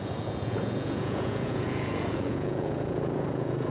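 Motorbike engine running at low speed through street traffic: a steady low drone that grows a little louder near the end.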